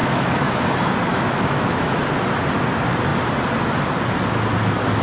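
Steady street traffic noise with a low engine hum under it.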